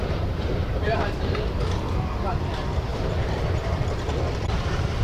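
Indistinct voices over a loud, steady low rumble.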